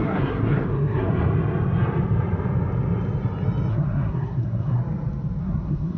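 Aircraft-engine rumble that starts abruptly, deep and steady, with a set of higher engine tones that slowly fade away over the seconds.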